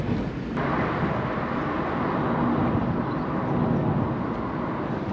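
Road and wind noise of a car being driven, a steady rushing hiss that suddenly grows louder about half a second in.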